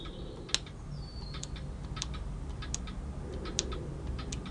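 BMW N43 exhaust camshaft VANOS solenoid, out of the engine and fed 12 volts through test leads with the polarity swapped, clicking faintly each time it is energised and released: a dozen or so irregular clicks, showing the solenoid is working.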